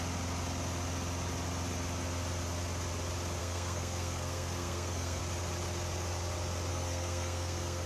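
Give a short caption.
Steady drone of a single-engine light aircraft's piston engine and propeller in level flight, heard inside the cabin: a loud, even low hum with a few steady higher tones over it.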